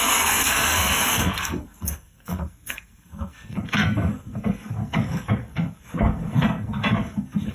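Tap water runs steadily over hands into a washbasin. About one and a half seconds in it falls away to irregular short rubbing and rustling as the hands are dried on a towel.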